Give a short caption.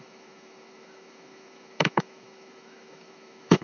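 Sharp clicks of a computer mouse while editing in Blender.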